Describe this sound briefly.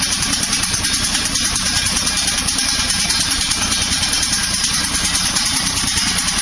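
Tractor engine running together with a hydraulic sickle bar trimmer whose reciprocating blades cut through berry bushes, making a steady, fast rhythmic clatter.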